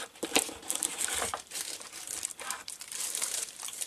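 Clear plastic film crinkling around a metal plaque as it is handled and lifted out of its box, with a couple of light knocks in the first second and a half.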